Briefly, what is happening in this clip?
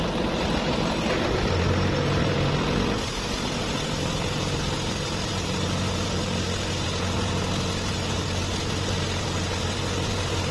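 Sawmill band saw running and ripping lengthwise through a large trembesi (rain tree) log.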